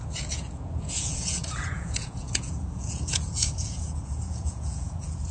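A few light clicks and rubbing sounds of a compound bow being handled as an arrow is nocked, over a low steady rumble.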